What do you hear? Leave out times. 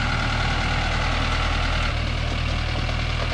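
Farm tractor with a front loader running: the engine idles steadily.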